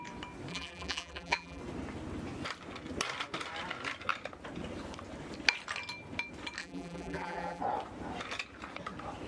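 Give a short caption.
A metal ladle clinks and scrapes against a pot and ceramic bowls while boiled snails are scooped out, and the snail shells clatter into the bowls. There are repeated clinks throughout, and the first one rings on briefly.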